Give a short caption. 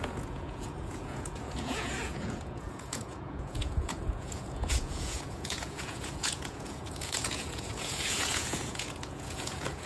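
Packing paper crinkling and rustling as it is pulled out of a new handbag, with scattered small clicks and scrapes of handling.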